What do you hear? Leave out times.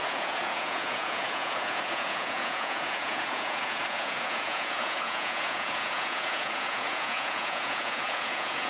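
Water pouring steadily from an inlet pipe into a concrete trout pond, a constant rushing splash.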